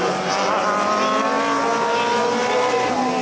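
Race car engines going past on the circuit. The pitch drops as one car passes near the start, then a long engine note rises and holds as another car accelerates away.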